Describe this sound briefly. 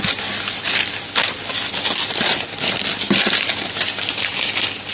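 Small plastic LEGO bricks clicking as they are pressed together and set down, a few separate clicks.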